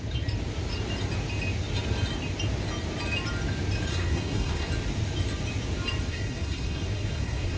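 Wind chimes ringing in quick, irregular clusters of high notes, struck over and over by gusting storm wind, over a steady low rush of wind.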